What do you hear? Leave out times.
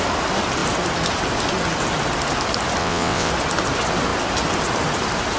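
Steady rain falling, an even hiss with scattered small drop ticks throughout.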